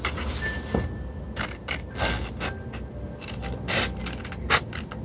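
Scissors cutting through printed paper: a series of short, irregular snips as the blades close along a line.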